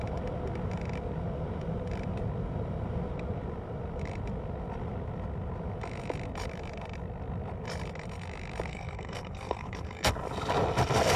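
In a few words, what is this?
RC airplane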